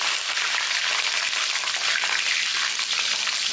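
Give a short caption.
Panch phoron and dried red chillies sizzling in hot oil in a pan, a steady hiss full of small pops and crackles.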